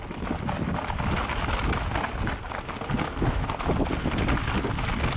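Mountain bike riding fast down a rough trail: heavy wind rush on the microphone over tyre noise and many small knocks and rattles from the bike.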